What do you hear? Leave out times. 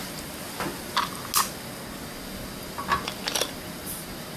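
A glass pot lid is picked up and set onto a saucepan: a few light clinks and knocks.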